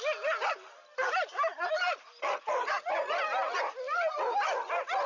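A team of harnessed sled dogs, young GTH dogs among them, yelping and howling together in many overlapping, wavering high calls, eager to pull. The calls dip briefly about half a second in, then resume.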